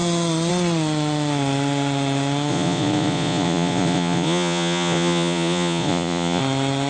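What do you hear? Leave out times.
Two-stroke petrol chainsaw cutting into a large tree stump, the engine pitch sagging under load and picking up again as the chain bites through the wood.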